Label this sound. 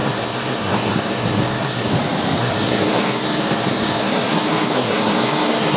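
floodwater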